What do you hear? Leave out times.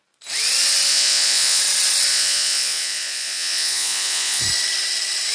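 Handheld electric drill with a high-speed steel bit running as it drills out the rivet in a die-cast model's baseplate.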